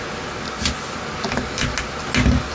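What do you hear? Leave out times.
Plastic building-brick pieces clicking and snapping as they are pressed onto a round baseplate: scattered sharp clicks at irregular intervals.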